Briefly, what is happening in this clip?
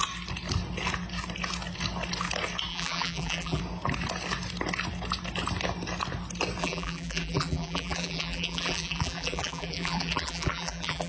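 A bully-type dog chewing and biting raw meat fed from a hand, with wet smacking and crunching clicks, over a steady low hum.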